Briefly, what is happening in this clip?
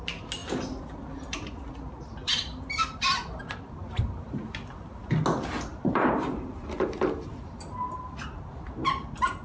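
Gloved hands unclipping plastic wiring connectors and rubber hoses around the throttle body of a Hyundai Accent 1.5 engine: irregular clicks, knocks and squeaks.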